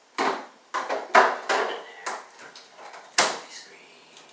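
A string of knocks and clatters from a refrigerator-freezer being opened and things inside being shifted about while a tub of ice cream is taken out. The loudest knock comes about three and a half seconds in.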